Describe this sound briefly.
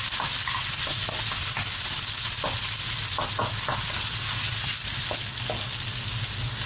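Sliced onion and garlic sizzling in hot oil in a wok, stirred with a wooden spatula that clicks and scrapes against the pan. The sizzle comes in loud stretches that change suddenly to quieter spells of spatula clicks.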